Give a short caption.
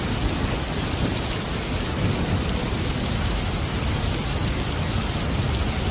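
Steady rain falling.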